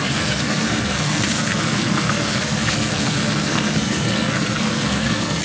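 Hot oil sizzling and crackling steadily around a whole porgy deep-frying in a pan; the sound cuts off suddenly about five and a half seconds in.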